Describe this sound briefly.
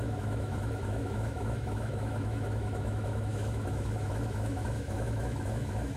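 Twin-turbocharged Chevrolet Camaro V8 with a custom cam idling steadily. After a cut, it runs a pull on a chassis dyno.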